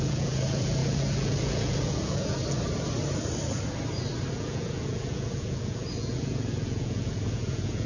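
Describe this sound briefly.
Steady low drone of a motor engine running throughout, with a few short faint high chirps over it.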